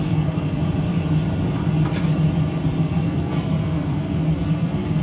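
Steady low machine hum, with faint scrapes of moulding sand being shovelled and spread by hand.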